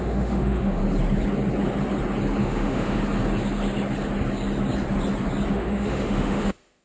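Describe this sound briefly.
Ocean waves breaking, a steady rushing noise with a low steady hum beneath it, which cuts off suddenly.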